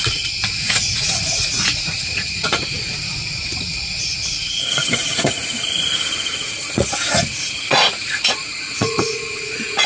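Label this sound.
cooking utensils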